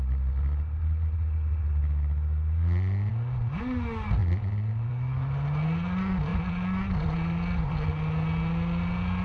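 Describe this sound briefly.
Onboard two-stroke shifter kart engine pulling out at low speed: it runs low and rough, revs up and eases off.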